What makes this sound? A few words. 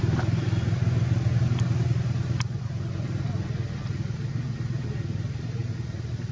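motor vehicle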